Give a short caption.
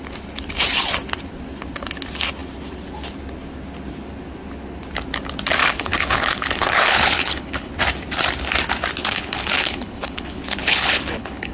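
Plastic snack-cake wrappers crinkling and tearing open in several irregular bursts of crackling and ripping.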